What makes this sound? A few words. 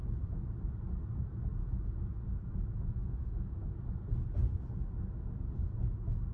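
tyre noise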